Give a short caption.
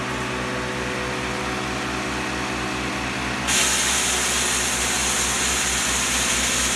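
Caravaggi BIO 190T PTO-driven chipper-shredder running steadily off a tractor engine.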